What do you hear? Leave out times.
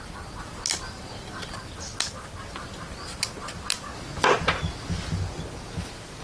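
Knife cutting through raw pumpkin on a wooden chopping board.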